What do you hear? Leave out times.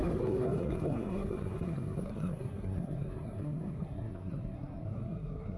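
Tail end of a CSX freight train of hopper cars rolling away: a low rumble of wheels on rail.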